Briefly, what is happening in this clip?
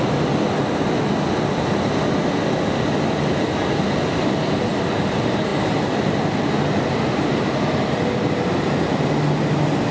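Tohoku Shinkansen train moving along the station platform, a loud, steady rush of wheel and air noise.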